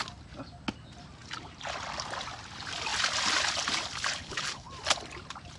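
Water splashing and sloshing, swelling to its loudest about two and a half to three and a half seconds in, with a few sharp knocks before and after.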